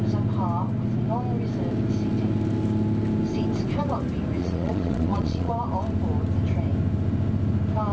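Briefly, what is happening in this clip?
Cabin sound of a KiHa 283 series diesel railcar under way: a steady engine drone with running noise.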